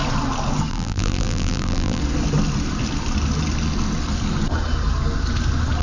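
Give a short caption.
Kitchen mixer tap running into a stainless steel sink while a glass vase is rinsed under it.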